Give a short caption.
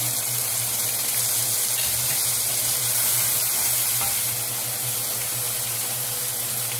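Sliced onions and green onions stir-fried with a wooden spatula in a hot nonstick pan.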